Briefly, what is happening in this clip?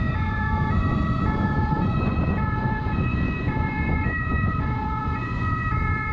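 French SAMU ambulance's two-tone siren, stepping back and forth between two pitches, with road and wind noise underneath.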